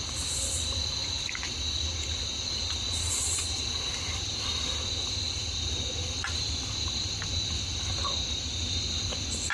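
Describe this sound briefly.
Crickets and other insects chirping in a steady, high-pitched chorus.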